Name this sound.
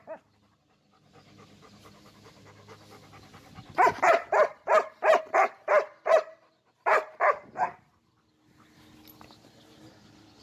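dog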